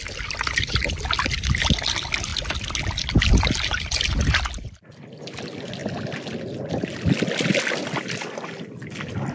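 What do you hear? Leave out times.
Many catfish writhing and flapping in shallow muddy water: a dense, crackling mix of small splashes and trickles.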